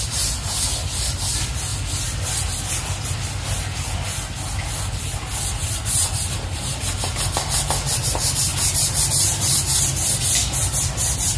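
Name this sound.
rubbing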